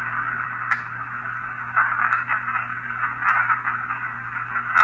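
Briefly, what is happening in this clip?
Spirit box sweeping radio bands.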